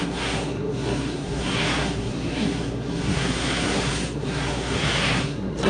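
Cloth rubbing back and forth across a tabletop in repeated wiping strokes. There is a short knock near the end.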